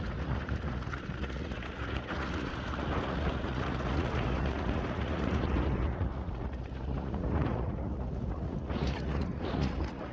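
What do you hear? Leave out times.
Mountain bike riding fast over a rough dirt trail: wind buffeting the microphone and tyre rumble.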